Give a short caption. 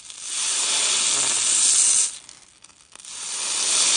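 A knife slicing again and again through a glitter-coated purple soap block.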